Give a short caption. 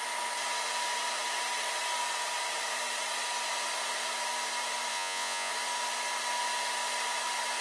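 Hair dryer running on high, blowing hot air into a plastic garment bag: a steady rushing blow with a constant hum.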